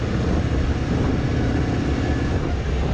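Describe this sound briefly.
Kawasaki VN2000 V-twin motorcycle running at road speed, with wind rushing over the microphone.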